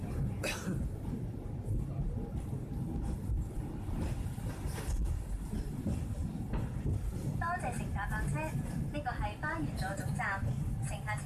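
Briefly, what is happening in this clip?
Hong Kong Peak Tram funicular car running on its rails, heard from inside the passenger cabin.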